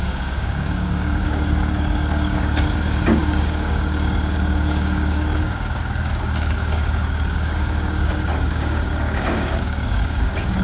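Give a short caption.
Diesel engines of two Ace Hydra 14XW pick-and-carry cranes running, their speed rising and falling as the hydraulics lift and position a heavy load.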